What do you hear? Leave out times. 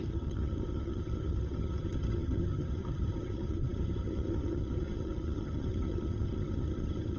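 Muffled underwater rumble picked up by a diving camera, steady and low.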